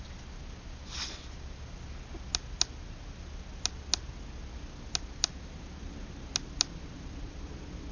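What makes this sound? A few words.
push button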